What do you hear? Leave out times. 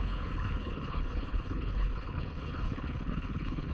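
Yamaha WR four-stroke single-cylinder dirt bike engine running steadily while riding a rough, rutted trail, with scattered sharp clicks and knocks as the bike goes over the ground.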